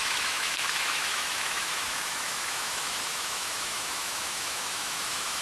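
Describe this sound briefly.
Steady hiss of outdoor ambience amplified through a parabolic dish microphone.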